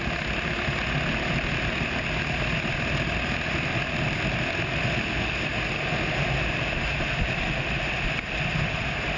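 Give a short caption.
Racing kart engine running hard, heard onboard with air rushing past.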